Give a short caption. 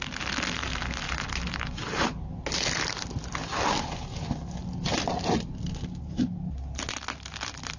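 Hands squeezing, pressing and pulling slime loaded with foam beads: crisp crackling and clicking as the beads shift, with the sticky tearing of thick slime being pulled apart.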